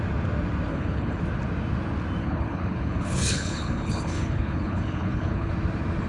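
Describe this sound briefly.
Heavy diesel machinery running with a steady low rumble on a crane assembly site.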